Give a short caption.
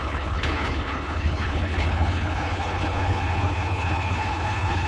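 GE Class 70 PowerHaul locomotive's V16 diesel engine running up under its self-load test, driving into the dynamic brake: a deep steady engine drone with whines that climb slowly and steadily in pitch as it gathers power.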